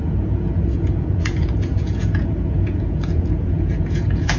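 Long acrylic fingernails clicking and tapping against a small plastic lipstick tube as it is turned over in the hands: a few scattered light clicks starting about one and a half seconds in, over a steady low hum.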